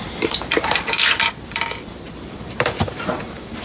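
Light clicks and clinks of small hard objects being handled, in a scattered series of short bursts with some crackly rustling, the loudest about a second in.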